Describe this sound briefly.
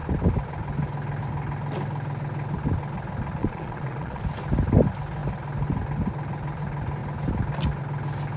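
Compact farm tractor engine idling steadily, with irregular knocks and thumps as cut logs are handled and dropped nearby.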